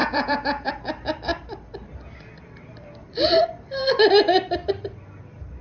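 A person laughing: a quick run of laughs, about six a second, for about two and a half seconds, then two shorter bursts of laughter around three and four seconds in.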